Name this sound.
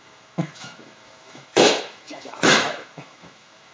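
balloon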